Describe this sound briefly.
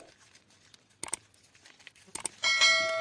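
Plastic courier mailer being cut with scissors and crinkled, torn and unwrapped by hand, with scattered rustles and a few knocks on the table.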